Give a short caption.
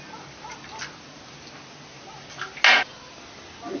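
Serving soup with a metal ladle from a large aluminium pot: faint small clinks.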